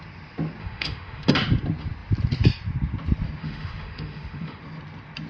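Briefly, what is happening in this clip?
Scattered clicks and knocks of a plastic Kreg pocket-hole jig being handled, set on a wooden 2x4 and clamped down, with wood knocking against the bench.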